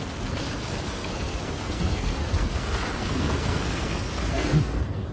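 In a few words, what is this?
ambient noise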